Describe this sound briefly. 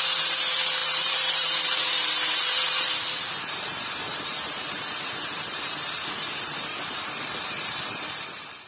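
Angle grinder with a polishing pad running against a steel knife blade.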